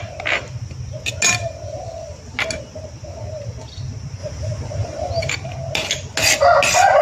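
Stone pestle knocking and scraping in a stone mortar while ground chili sambal is mixed together, with scattered sharp clinks and a denser stretch of scraping near the end.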